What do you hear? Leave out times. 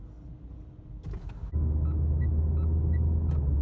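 Low rumble of a car driving, heard from inside the cabin.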